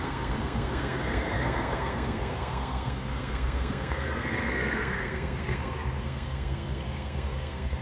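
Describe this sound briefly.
Freight train at close range: a steady low rumble throughout.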